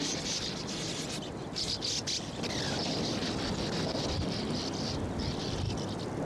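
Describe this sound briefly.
Sand martins calling at their nesting colony: dry, buzzy, high twittering that comes in short, overlapping bursts.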